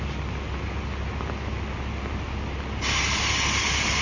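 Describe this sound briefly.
Double-decker bus standing at a stop with its engine running.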